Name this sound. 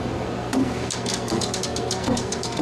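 dog claws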